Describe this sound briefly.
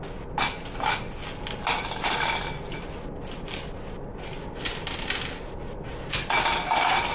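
Skittles candies dropping and rattling into clear cups on a table, in irregular bursts of clicks with quiet gaps between.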